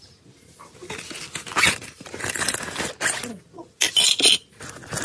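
Small metal hand tools (a spark plug wrench, a combination spanner and a screwdriver) clinking and rattling together as they are handled in a zippered fabric tool pouch. It comes in irregular short bursts, loudest about three and a half seconds in.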